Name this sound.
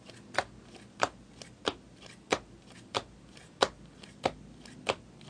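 trading cards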